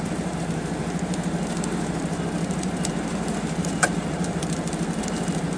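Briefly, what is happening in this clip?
Vehicle engine idling steadily, heard from inside the cab.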